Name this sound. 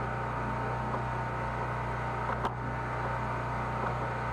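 pressure washer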